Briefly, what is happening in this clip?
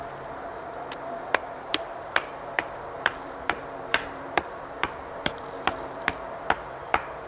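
Hatchet pounding a wooden stake into the ground.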